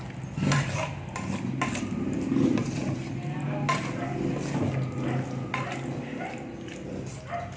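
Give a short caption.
Wooden spatula scraping and knocking against a nonstick frying pan while pork and vegetables in sauce are stirred.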